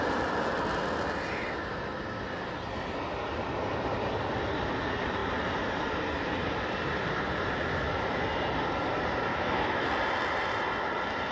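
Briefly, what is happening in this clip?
F-35B fighter jet hovering in its vertical-lift mode, lift fan and downturned jet nozzle giving off loud, steady jet noise.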